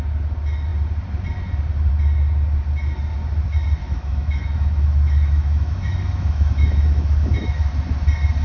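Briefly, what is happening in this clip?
Amtrak passenger train behind a GE Genesis diesel locomotive approaching and rolling past.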